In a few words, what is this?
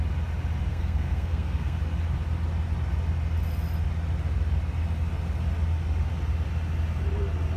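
boat engine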